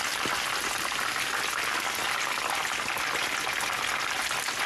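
Hot oil bubbling and crackling steadily around chicken thigh pieces deep-frying in a pan, the pieces done and crisp-skinned. A single sharp tap comes right at the start.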